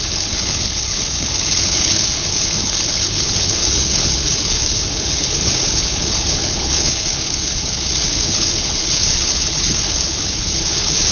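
Heavy rain hitting a moving car's windshield and body, over steady tyre and road noise, heard from inside the cabin.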